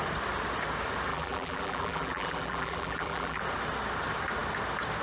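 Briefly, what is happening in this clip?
Steady hiss of falling rain.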